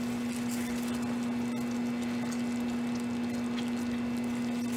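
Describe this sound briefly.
Hot caramel sauce softly bubbling and crackling as a silicone spatula stirs a melting pat of butter into it, over a steady low hum.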